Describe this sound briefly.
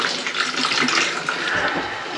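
Water running and splashing in a stainless steel kitchen sink, with a single knock late on.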